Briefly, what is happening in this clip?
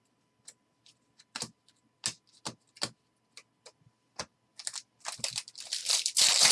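Trading cards clicking and sliding against each other in short, separate taps.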